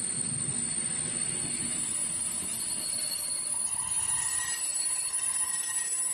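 Passenger coaches rolling past at close range. Their wheels make a steady rumble that fades about halfway through as the last coach goes by. A thin high whine runs throughout, and squealing wheel tones rise in the second half.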